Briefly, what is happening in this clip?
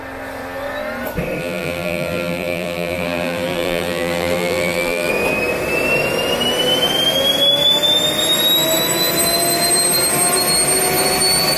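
Wren 54 model jet turbine starting up.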